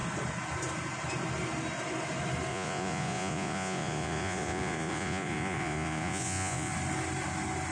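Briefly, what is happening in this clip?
Iveco Myway bus driving, heard from inside the cabin: steady engine and road rumble with a thin whine that rises slightly in pitch.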